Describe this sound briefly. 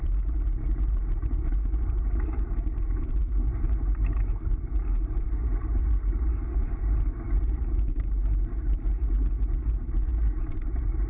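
Dog scooter rolling over a gravel track: a steady, loud rumble from the wheels and frame on the loose stones, with wind buffeting the microphone of the camera mounted on the scooter.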